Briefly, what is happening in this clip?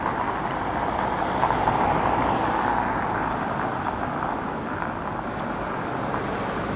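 Steady city street traffic noise.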